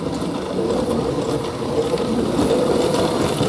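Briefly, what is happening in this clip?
Model railway train running on the track: the locomotive's small electric motor gives a steady hum over the rattle and light clicking of wheels on rail, growing louder as the train approaches.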